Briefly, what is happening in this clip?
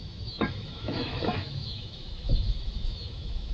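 Fishing rod and reel handled in a small boat.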